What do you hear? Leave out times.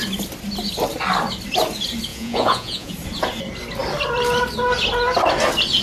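Domestic hen clucking softly while her chicks peep almost without pause in high, quick cheeps.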